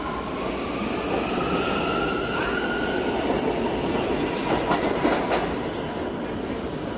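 New York City subway A train of R179 cars pulling out of the station, its traction motors giving a rising whine as it picks up speed over the rumble and clatter of steel wheels on the rails.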